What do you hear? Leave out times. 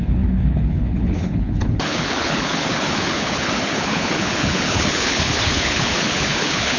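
Low, steady road rumble of a car, heard from inside the cabin.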